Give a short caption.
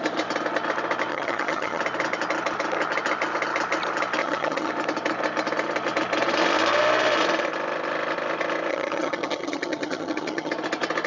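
Yamaha Banshee ATV's twin-cylinder two-stroke engine heard from the rider's seat.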